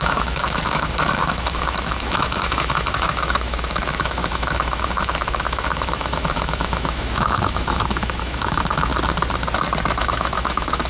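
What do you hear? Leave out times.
Fingernails tapping rapidly on a box of art pens, soft clicks coming in quick flurries.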